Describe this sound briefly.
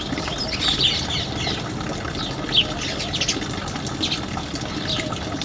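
House sparrows chirping: short, sharp cheeps at irregular intervals.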